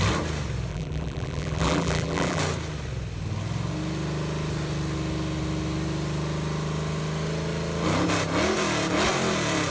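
Chevy 355 cubic-inch small-block V8 with a performance cam, running on an engine stand through open exhaust tubes, blipped up and down in short revs, held steady at a raised speed for a few seconds, then revved in quick blips again near the end.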